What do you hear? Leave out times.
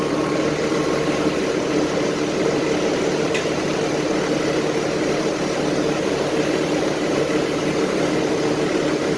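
City transit bus engine idling steadily, heard from inside the passenger cabin as an even, unchanging hum.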